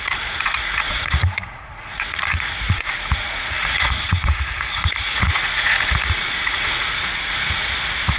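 Skis running over groomed snow: a steady scraping hiss broken by irregular sharp clicks and knocks.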